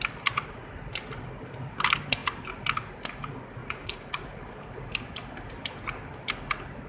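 Mechanical keyboard keys being pressed one after another, making scattered sharp clicks about two to three a second, with a quick cluster about two seconds in.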